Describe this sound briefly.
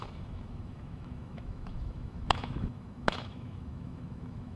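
Softball change-up pitches popping into the catcher's leather mitt.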